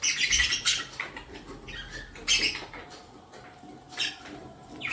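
Soft irregular clicks and scrapes as peeled lime segments are tipped from a ceramic plate into a glass blender jug, the plate knocking against the jug. They cluster in the first second, with a few single ones after.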